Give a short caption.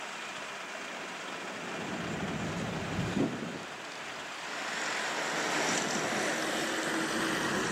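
Scania-engined Ikarus E95 coach running.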